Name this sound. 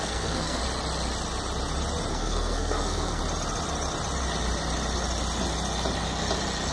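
construction machinery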